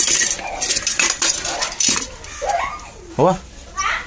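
Steel dishes and pots clinking and knocking as they are set down and arranged on a shelf, with several sharp clinks in the first two seconds.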